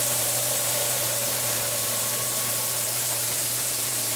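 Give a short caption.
Vegetable jet washer running: its water jets spray with a steady hiss over a steady electric hum from the machine.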